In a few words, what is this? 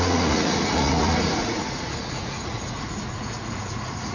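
truck engine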